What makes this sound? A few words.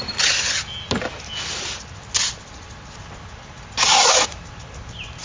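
tape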